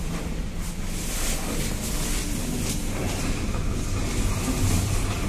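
Steady low hum and rumble inside a 1998 KMZ elevator car with its doors closed, as the car travels between floors.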